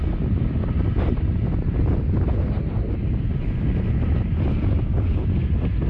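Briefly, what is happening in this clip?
Heavy wind buffeting the camera microphone while a mountain bike is ridden, with scattered clicks and rattles from the bike.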